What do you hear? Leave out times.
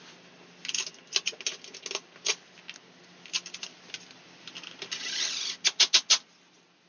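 Cordless power driver running in several short bursts as it runs down the bolts of a Yamaha Cygnus X scooter's belt-drive (CVT) cover during reassembly, with clinks of bolts and tools being handled between bursts.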